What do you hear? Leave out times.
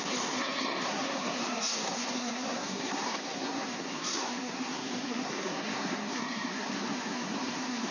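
Large tracked hydraulic excavator's diesel engine running steadily, a constant mechanical hum.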